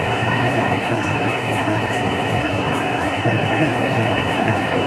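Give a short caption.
Water running steadily from a bathtub tap.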